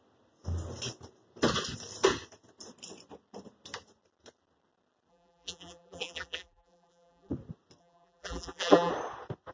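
Keys jangling, with knocks and clunks in irregular bunches. The loudest clatters come about a second in and near the end.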